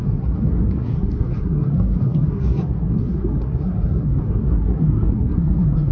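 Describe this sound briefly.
Cabin noise of a moving car at highway speed: a steady low rumble of engine and tyres on the road, with a few faint clicks.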